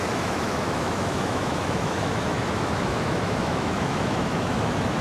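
Perunthenaruvi waterfall on the Pampa River in high flow: foaming whitewater pouring over the rocks in a loud, steady rush.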